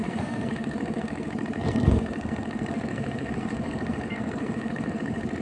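MECO belt-driven tank air compressor, pump and 0.5 hp electric motor, running with a steady, rapid pulse as it charges the tank past 100 psi toward the 110 psi pressure-switch cut-off. A brief louder sound comes about one and a half seconds in.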